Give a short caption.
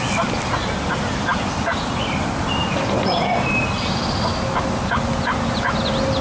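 Series of turkey yelps.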